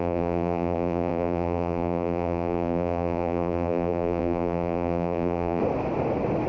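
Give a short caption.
Shallow rocky river rushing steadily over stones and small rapids.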